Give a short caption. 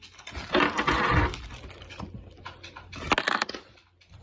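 Packaging and a small part being handled close to the microphone: scattered light clicks and rustles.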